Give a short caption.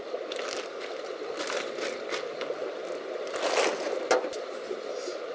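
Fabric and plastic rustling with a few clicks and knocks as a folded stainless-steel Firebox camp stove is pulled from its cloth storage pouch and plastic bag, over a steady background hiss.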